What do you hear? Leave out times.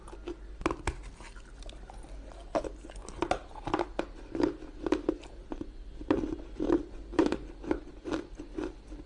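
Close-miked chewing of dry loess clay.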